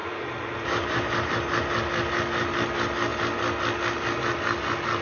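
Milling machine running, then from about a second and a half in a gear cutter milling a tooth slot in a Duralumin spur gear blank: a steady machine hum with a fast, even, rhythmic chatter as the cutter teeth bite into the aluminium.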